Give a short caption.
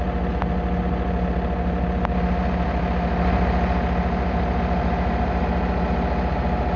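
Compact excavator's diesel engine running steadily, heard from the operator's cab.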